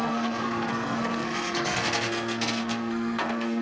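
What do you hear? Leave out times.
Hydraulic power unit of a Y81-3150 scrap-metal baler running with a steady whine, while the press works.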